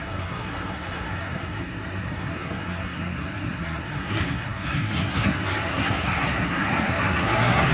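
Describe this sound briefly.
Double-stack intermodal freight cars rolling past on the rails.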